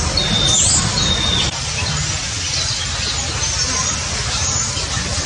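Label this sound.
animal calls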